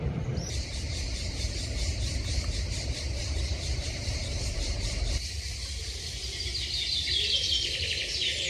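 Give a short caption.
Birds chirping and singing over a steady high chorus of insects.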